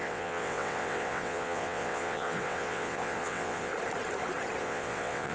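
Steady rush of flowing stream water.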